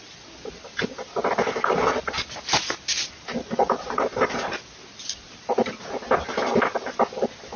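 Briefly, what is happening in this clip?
Hand working at a hard plastic TV part.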